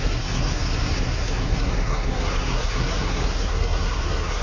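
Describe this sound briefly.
Truck engine running steadily under road noise.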